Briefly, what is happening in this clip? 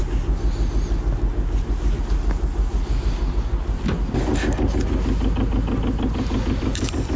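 Sailboat's engine running with an even low pulse.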